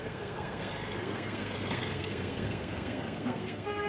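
Street traffic: a car driving past close by on a wet road. A short car-horn toot comes at the very end.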